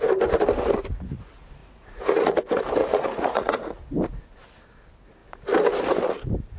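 A snow shovel pushed along paved ground, scraping through the snow in three long strokes, with a few dull thuds in between.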